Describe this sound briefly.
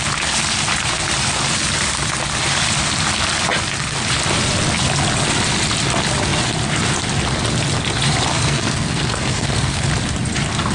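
Beef sizzling on a hot cast-iron grill plate.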